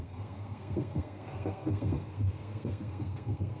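A run of irregular soft knocks and bumps over a steady low hum.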